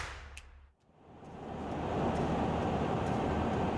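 A short whoosh that fades to silence about a second in, then the steady road and engine noise of a car driving at motorway speed, heard from inside the cabin, fades in and holds.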